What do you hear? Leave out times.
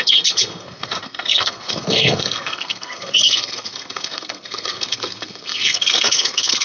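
A group of budgerigars chirping and chattering in bursts, with wings fluttering as birds land at the food bowl.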